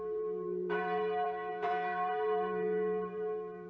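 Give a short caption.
Large church bell tuned to F3, cast by Grassmayr in 2011, swung electrically in full-circle style.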